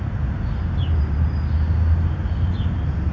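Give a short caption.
Outdoor background of a steady low rumble.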